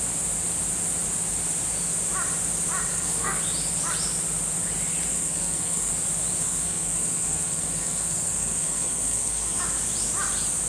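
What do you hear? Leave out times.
Birds calling outdoors.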